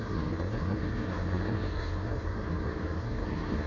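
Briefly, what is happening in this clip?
Freight train passing at close range.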